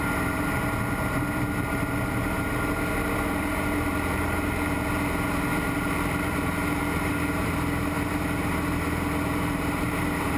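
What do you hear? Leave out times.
Scottish Aviation Bulldog's four-cylinder Lycoming piston engine and propeller droning steadily in flight, heard inside the closed cockpit.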